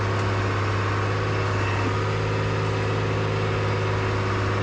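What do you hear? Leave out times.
1998 Bombardier BR-160 snowcat running under way, heard close to its tracks as a low, uneven rumbling clatter with a few sharp knocks.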